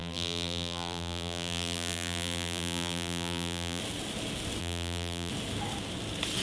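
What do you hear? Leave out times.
Longganisa burger patties sizzling on a flat-top steel griddle, a steady frying hiss.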